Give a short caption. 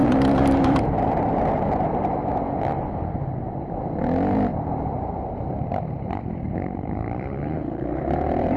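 Dirt bike engine running hard under the rider, revving up and dropping back again and again as it accelerates and shifts along the dirt track.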